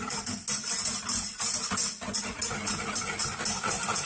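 Wire whisk beating a thickening milk, cornstarch and dulce de leche mixture in a metal pot, quick rhythmic scraping strokes about four a second, over a steady low hum.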